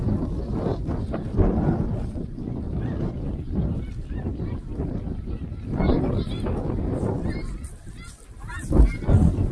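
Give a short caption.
Snow geese calling.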